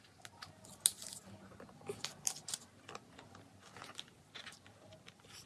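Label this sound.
plastic parts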